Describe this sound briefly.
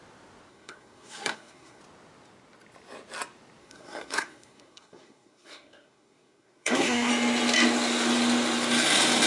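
A few faint taps.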